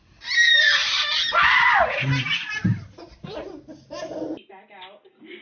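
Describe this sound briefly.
Toddlers laughing and squealing, with an adult laughing along.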